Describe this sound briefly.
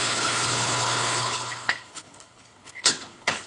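Milling machine spindle running steadily with an end mill in aluminium, a hum under a steady whine.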